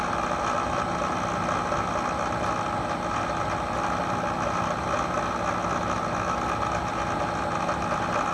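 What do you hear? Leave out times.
Vertical milling machine running steadily, its spindle spinning a 3/4-inch Cratex abrasive stick that is brought down onto aluminum sheet to engine-turn (jewel) it. A steady hum with a few steady tones and no breaks.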